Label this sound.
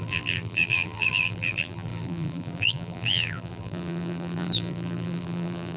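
cockatiel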